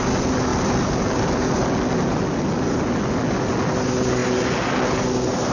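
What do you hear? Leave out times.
1993 Kawasaki 650SX jet ski's two-stroke twin engine and jet pump running at a steady cruising speed, a loud, even drone.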